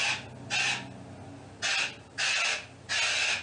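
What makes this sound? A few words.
aerosol spray can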